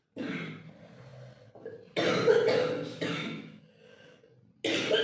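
A person coughing: four coughs in a row, each a sudden harsh burst that fades within a second.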